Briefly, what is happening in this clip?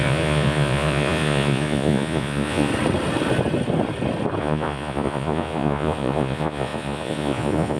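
Riding on a Yamaha Serow 250 motorcycle: its single-cylinder engine runs steadily.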